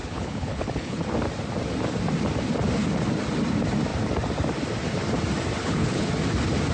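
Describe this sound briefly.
Passenger train running on the track, heard from on board.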